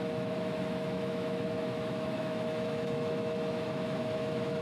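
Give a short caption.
Jet airliner cabin noise while taxiing: the engines and cabin air run with a steady whine of two held tones over a lower constant drone, heard from inside the passenger cabin.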